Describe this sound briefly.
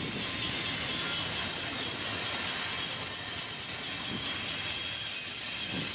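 Union Pacific freight train's double-stack container well cars rolling past at steady speed: a loud continuous rumble of steel wheels on rail, with thin high-pitched wheel squeal and a few low clunks as the cars go by.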